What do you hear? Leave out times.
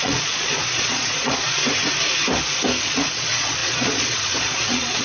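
Grated papaya and cream sizzling in a hot nonstick kadhai, with frequent irregular knocks and scrapes of a spatula stirring it against the pan.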